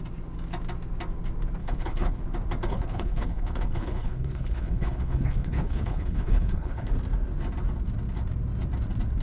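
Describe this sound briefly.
Light truck driving.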